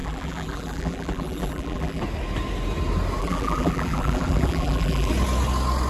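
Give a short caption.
A diesel multiple unit passes close by at low speed, its underfloor diesel engines rumbling as it nears and goes by, with the wheels running over the rails.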